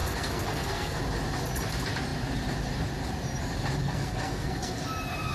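Electric multiple-unit local train running away along the track: a steady rumble with scattered clicks of its wheels passing over rail joints.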